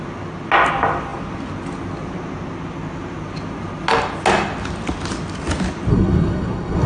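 A glass chemical bottle set down on a bench with a sharp knock and a brief ring about half a second in, followed by two more quick sharp knocks a little over three and a half seconds in and low rustling handling noise near the end.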